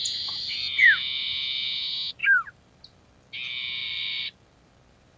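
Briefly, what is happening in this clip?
Common iora singing: a dozen or so short phrases of rapid, buzzy trilling, several of them ending in a quick downward-sliding whistle.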